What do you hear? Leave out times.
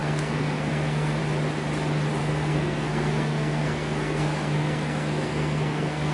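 Steady low machine hum: one constant low tone over an even hiss, unchanging throughout.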